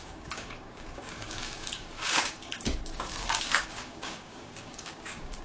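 A cardboard trading-card box is torn open and its foil-wrapped card packs are handled. The result is irregular rustling, tearing and crinkling, with the loudest bursts about two and three and a half seconds in.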